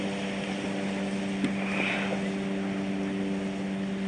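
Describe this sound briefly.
A steady low hum, engine-like, over faint water noise.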